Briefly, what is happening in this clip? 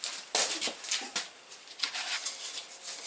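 Laminate parquet planks being laid and pushed together in a square steel-tube shelf frame: irregular clicks and knocks of the boards against the metal and each other, with a few short scrapes.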